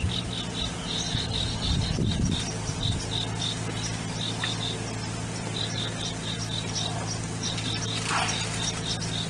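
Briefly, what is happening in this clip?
Insects chirping in rapid, repeated high pulses with short gaps, over a steady low hum.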